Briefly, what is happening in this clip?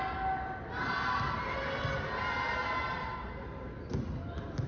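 Indoor volleyball rally: sharp strikes of the ball echoing in a gymnasium, with players' and spectators' voices calling and shouting throughout.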